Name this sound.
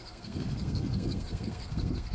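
wind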